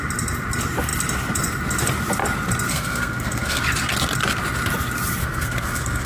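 Glossy photobook pages being handled and turned: a sharp tap about two seconds in, then light papery scrapes a little later as a page turns, over a faint steady hum.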